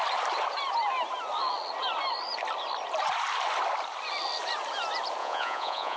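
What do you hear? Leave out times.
Dense chatter of many birds calling at once.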